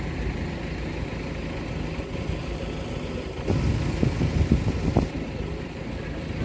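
Steady low rumble of road traffic passing. From about three and a half seconds in there is a louder stretch of low thumps and a few clicks lasting a second and a half.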